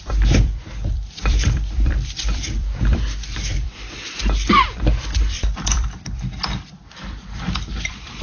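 Metal clicking and creaking as an adjustable wrench turns a gear puller's screw, drawing a press-fit bearing and seal assembly off a steel shaft, with two louder clunks near the end.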